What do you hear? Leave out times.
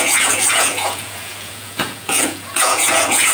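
Metal spoon scraping and stirring thick, crumbly egg-yolk halwa in a metal kadhai: quick irregular scrapes against the pan.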